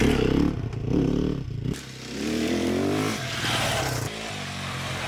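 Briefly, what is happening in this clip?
300 cc enduro dirt bikes ridden along a rocky single-track, the engines revving up and down several times as the bikes come by, with clatter and scraping from tyres over rocks and dirt.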